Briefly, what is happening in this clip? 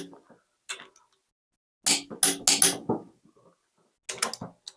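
Click-type torque wrench clicking on the cylinder head bolts of a Ford 200 cubic inch inline six.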